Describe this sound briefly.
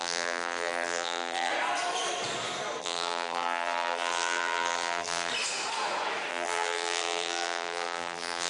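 A basketball bouncing on a hardwood gym floor during play, with players' and spectators' voices throughout.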